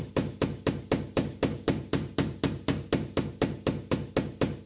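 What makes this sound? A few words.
body hammer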